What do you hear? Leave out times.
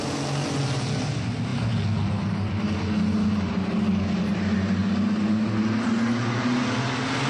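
A pack of mini-truck race trucks racing on an oval, their engines revving and falling in pitch through the turns and down the straights.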